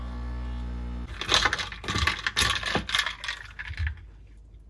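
Nespresso Pixie capsule machine's pump buzzing steadily as it brews, cutting off about a second in. Then about three seconds of light clinking and rattling.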